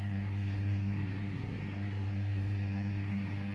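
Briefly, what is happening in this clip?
Steady low hum of ship's engine-room machinery running.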